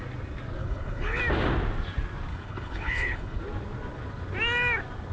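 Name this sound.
cat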